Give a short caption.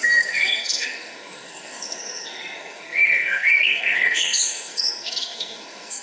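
Early-morning birdsong.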